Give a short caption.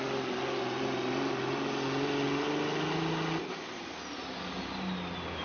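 Caterpillar-powered Pro Stock semi truck's diesel engine running at full power pulling the sled.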